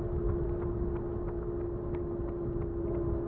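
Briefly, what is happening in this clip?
A small motor's steady, unchanging whine, with wind rumbling on the microphone and a few faint clicks.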